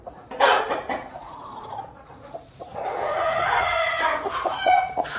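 Chickens calling: a sharp, loud squawk about half a second in, then a long drawn-out call that rises and then falls in pitch through the second half.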